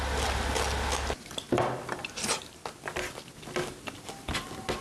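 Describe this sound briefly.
Close-miked eating by hand: chewing and wet mouth sounds with many short sharp clicks as mouthfuls of rice with stir-fried green beans and corn are eaten.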